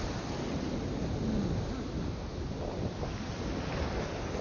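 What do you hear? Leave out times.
Breaking waves and rushing surf close around the microphone.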